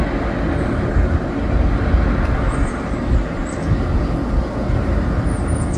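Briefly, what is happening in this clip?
Continuous low engine rumble with a faint hum that slides up and down in pitch, over a steady outdoor rush.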